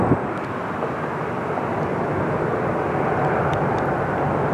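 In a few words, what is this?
jet airliner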